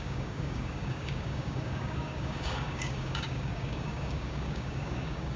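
Steady low rumble of city traffic, with a few light clinks of tableware, most of them around the middle.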